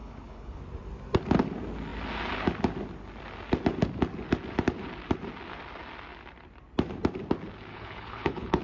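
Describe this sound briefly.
Aerial fireworks display: dense rapid popping and crackling from crackle shells.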